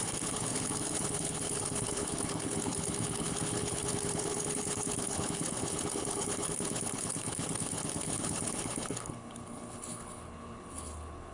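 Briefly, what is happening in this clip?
Sewing machine doing free-motion embroidery, the needle stitching fast and steadily.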